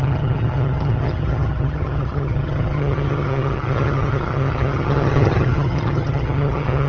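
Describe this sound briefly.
Motor scooter running while being ridden along a road: a steady low engine and road hum with a few brief swells.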